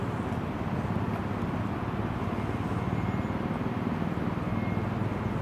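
Steady low hum and rush from two stationary Alstom Citadis trams, their ventilation and auxiliary equipment running while they stand.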